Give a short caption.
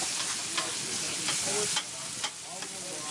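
Sloppy joe meat sizzling on a steel griddle while a plastic scraper pushes and chops it, scraping and tapping against the steel in irregular sharp clicks.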